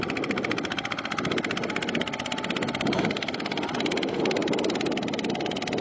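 Two-wheel walking tractor's single-cylinder diesel engine running steadily with a fast, even knocking beat, pulling a trailer loaded with sacks of rice.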